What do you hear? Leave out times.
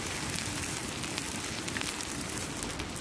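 Water boiling hard in a pan over a wood fire: a dense bubbling hiss with scattered crackles.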